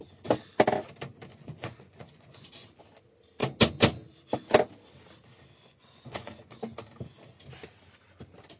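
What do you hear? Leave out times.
Irregular knocks, taps and rattles as wooden shelf boards are fitted into a black steel boltless workbench frame.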